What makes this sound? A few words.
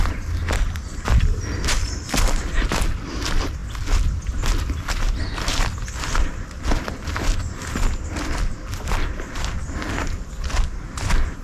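footsteps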